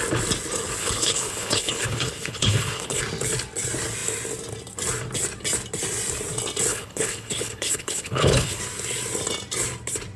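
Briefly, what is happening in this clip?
Whole pecans coated in egg white and cinnamon sugar being stirred with a spatula in a large stainless steel pot. It is a continuous, irregular run of small clicks and scrapes of nuts and utensil against the metal.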